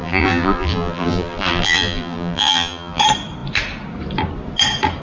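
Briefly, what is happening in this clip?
Metal spoon clinking and scraping against a ceramic plate while scooping up noodles.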